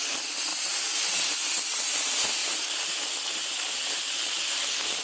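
Raw doenjang-marinated pork skewers sizzling steadily on a preheated, oiled ridged grill pan, just after being laid on.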